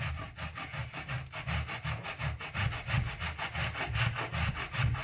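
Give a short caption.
A block of Grana Padano cheese scraped up and down a stainless steel box grater: a long run of rapid, even rasping strokes.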